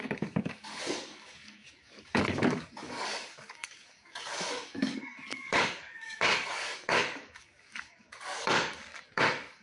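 A hand tool striking wood in a series of about seven sharp blows. They are spaced irregularly and come faster in the second half, roughly one every three-quarters of a second.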